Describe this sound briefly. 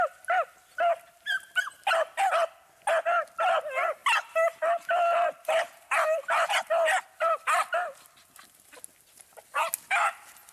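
Pack of beagles barking and yipping in quick strings of barks, bout after bout, with short pauses.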